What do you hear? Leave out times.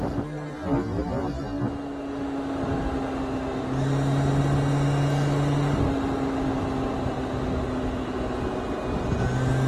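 Aprilia SR50 scooter's two-stroke engine running under way at a steady cruising speed, with wind and road rush.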